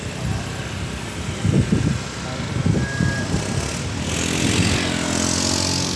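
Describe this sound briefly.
Street traffic.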